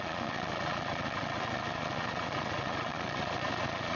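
An off-road vehicle's engine running steadily at an even level, with no change in revs.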